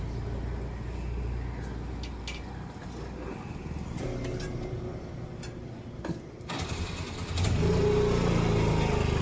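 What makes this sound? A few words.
scooter engine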